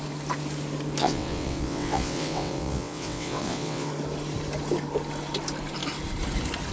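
A boat's motor humming steadily at a low pitch, with water sounds and a few light clicks; the hum drops out briefly about halfway and stops near the end, and a sharp click comes just before the end.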